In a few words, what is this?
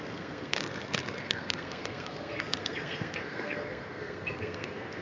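ambience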